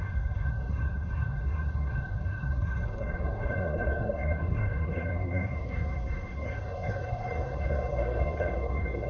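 Horn of an approaching Trinity Railway Express commuter train, heard from a distance and sounding a series of blasts. The horn comes in just after the start, and a fuller, lower chord joins about two and a half seconds in, cutting off and resuming several times.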